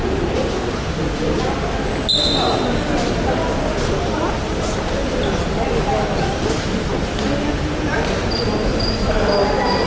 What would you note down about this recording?
a cricket got inside one of the airport halls. passengers waiting for their luggage.